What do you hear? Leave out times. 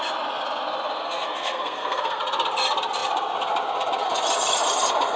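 Model Class 24 diesel's Loksound 5 sound decoder playing a Class 25 sound file through a small sugar-cube speaker: a Sulzer diesel engine running under power.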